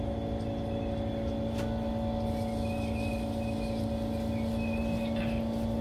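SMRT Kawasaki C151 MRT train running, a constant steady hum over a low rumble, with a single sharp click about one and a half seconds in and a faint high squeal flickering after it.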